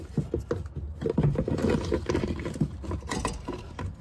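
Irregular clicks, knocks and rattles of a Ram 1500's metal-cased PCM (engine control module) being worked loose by hand and pulled off its plugged-in wiring connectors.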